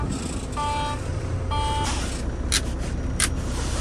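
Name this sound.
truck warning beep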